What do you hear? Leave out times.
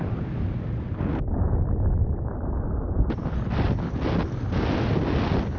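Wind buffeting the camera microphone over the continuous rattle and clatter of a Canyon Torque full-suspension mountain bike bouncing downhill at speed over roots and rocks.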